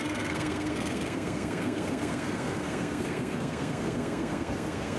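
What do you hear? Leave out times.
Diesel-electric locomotive running as it hauls a passenger train past, with its engine note held steady.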